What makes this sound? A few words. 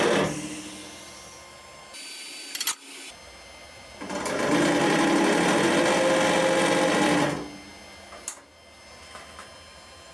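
hydraulic press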